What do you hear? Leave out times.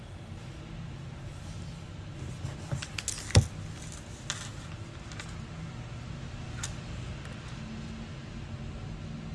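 A steady low background hum.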